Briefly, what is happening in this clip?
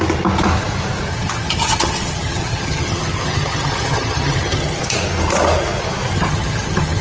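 Giant river prawns frying in a pan, a steady sizzle, with scattered clicks and knocks of kitchen utensils.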